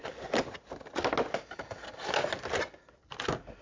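Toy packaging being handled: a plastic tray and cardboard window box crinkle, rustle and click in an irregular run of small noises as the figure is taken out.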